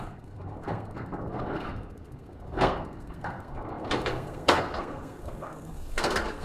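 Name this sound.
footsteps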